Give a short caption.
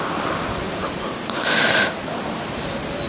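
A person's breathing, heard close up.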